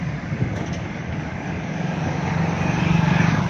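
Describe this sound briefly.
Road traffic at a busy intersection: a steady wash of engine and tyre noise.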